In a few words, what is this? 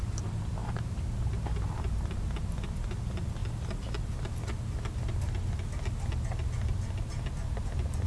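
clicks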